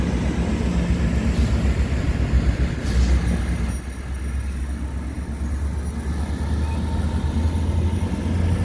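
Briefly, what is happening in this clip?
NJ Transit passenger coaches rolling past with a steady low rumble of wheels on rail.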